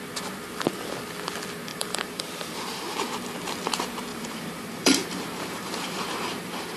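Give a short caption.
Close handling noise of a crochet-covered glass bottle: soft rubbing and scratching with a few sharp clicks and knocks as the bottle and its lid are gripped.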